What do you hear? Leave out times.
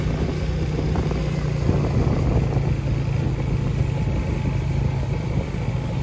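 Small motorcycle engine running steadily while riding along, its pitch shifting slightly with speed, with wind buffeting the microphone.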